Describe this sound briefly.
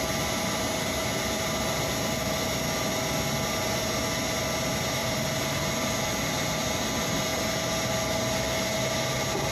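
Shopmaster Mill Turn, converted to CNC, running as a lathe through a dry turning pass with no coolant. The spindle runs with a steady whine and several fixed tones, while the axis servo drives move the tool, heard as short low rising and falling tones.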